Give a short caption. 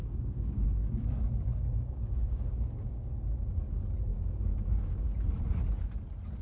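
Road noise inside a moving car's cabin.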